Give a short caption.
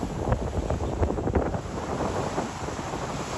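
Ocean surf breaking and washing up the sand in a continuous rush, with gusty wind buffeting the microphone.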